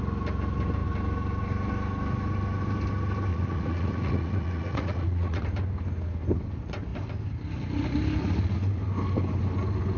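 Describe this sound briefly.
Auto-rickshaw's small engine running with a steady low drone while riding along a street, heard from inside the open cab, with passing street traffic.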